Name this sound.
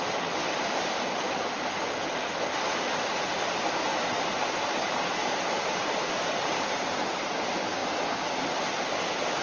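water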